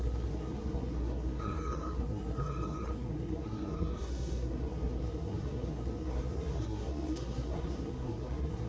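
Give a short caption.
Cummins Westport ISL G natural-gas engine of a 2008 Orion VII NG CNG transit bus running, heard from inside the cabin as a steady low drone with a constant hum.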